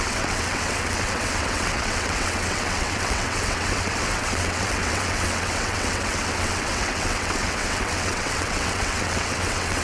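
Steady hiss with a low hum: the background noise of an old film soundtrack, with nothing else heard.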